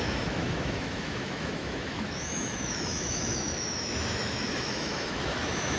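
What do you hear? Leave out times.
Steady surf and wind noise on a beach, with small birds repeatedly giving short, high whistled calls that arch up and fall away.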